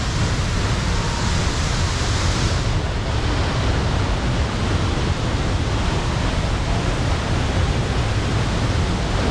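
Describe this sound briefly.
Waterfall pouring into a rock pool: a loud, steady rushing noise that gets somewhat brighter at a couple of points.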